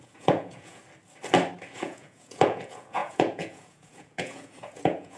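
Risen yeast dough being punched down by hand in a bowl to knock the air out: dull thumps about once a second, with soft squishing between them.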